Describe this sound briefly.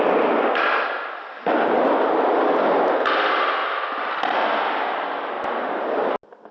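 Skateboard wheels rolling on a wooden mini ramp: a loud rolling roar that swells and fades with each pass across the ramp, broken by sharp clacks and knocks of the board and trucks hitting the ramp.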